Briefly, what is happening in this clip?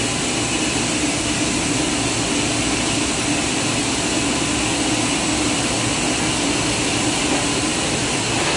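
Meltblown fabric production line running: a loud, steady rush of air and machine hum.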